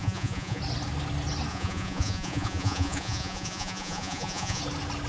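Swimming-pool water trickling steadily, over a steady low hum.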